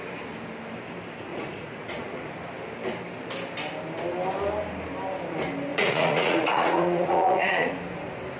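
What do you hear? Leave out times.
Dishes and metal kitchenware clattering as they are handled at a kitchen sink, in separate bursts.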